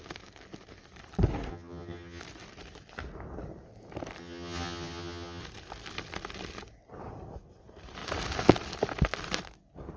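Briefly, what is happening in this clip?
Hands crushing and squeezing crumbled reformed gym chalk in the palms.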